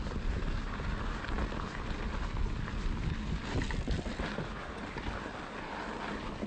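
Mountain bike rolling over dry dirt singletrack: knobby tyres crunching on gravel and rocks while the bike rattles, with wind on the microphone. A sharper clatter comes about three and a half seconds in, and the rattling eases over the last few seconds.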